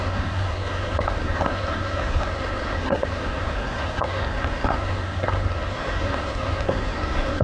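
Old optical film soundtrack noise: a faint steady hum and hiss with scattered, irregular clicks and pops, the sharpest about two and a half seconds in and near the end.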